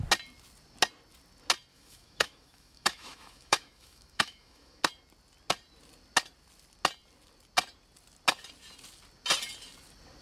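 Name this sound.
hoe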